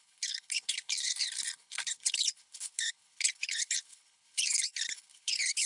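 RTV silicone tube squeezed in nitrile-gloved hands while laying a gasket bead along an oil pan rail: high-pitched squeaks in short, irregular bursts, starting and stopping many times.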